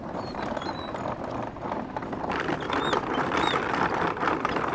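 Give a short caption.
Wheels of a wooden hand-pushed cart rolling and rattling over street pavement, with birds chirping.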